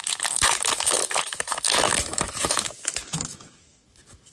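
Foil wrapper of a Disney Lorcana booster pack crinkling and tearing as it is ripped open, loudest about two seconds in and stopping after about three and a half seconds.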